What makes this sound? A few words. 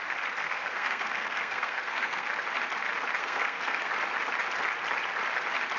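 applause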